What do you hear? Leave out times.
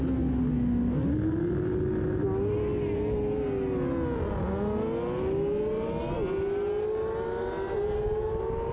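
Kawasaki ZX6R's inline-four engine running hard at racing revs, its pitch climbing and falling again and again, with quick drops and jumps at the gear changes.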